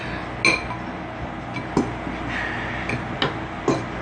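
Chopsticks and a fork clicking against noodle bowls: a handful of separate sharp clicks, the loudest about half a second in, over quiet room noise.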